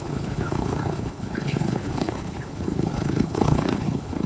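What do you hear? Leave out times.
Black domestic cat purring steadily, close to the microphone.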